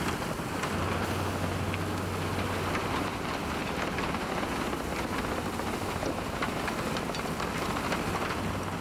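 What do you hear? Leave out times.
Railway snowplow on a locomotive ploughing through deep snow: a steady low engine drone under a constant rushing hiss of snow being thrown aside, with snow spray blowing past close by.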